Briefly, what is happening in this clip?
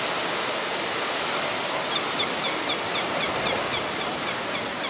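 Steady rushing noise of wind and surf.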